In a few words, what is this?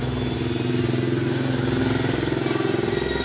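vehicle engine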